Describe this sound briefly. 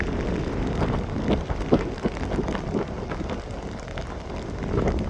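Hurricane wind and rain buffeting the microphone in uneven gusts over choppy, wind-driven surge water.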